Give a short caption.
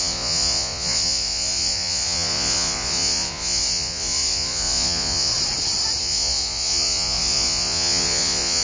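A dense chorus of cicadas, a steady high-pitched buzzing drone with a faint pulsing in it.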